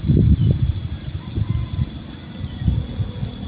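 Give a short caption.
Steady high-pitched insect drone holding one pitch throughout, with irregular low thumps and rumbles underneath.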